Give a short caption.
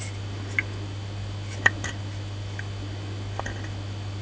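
Metal pick scraping and clicking in the slots between the copper commutator bars of a Makita 9237CB polisher's armature, cleaning out the dirt between the bars.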